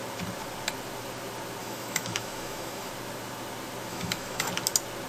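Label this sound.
computer mouse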